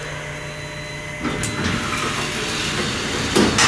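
Elevator cab's sliding doors and door operator moving. A steady hum cuts off about a third of the way in, and a few sharp clicks come near the end.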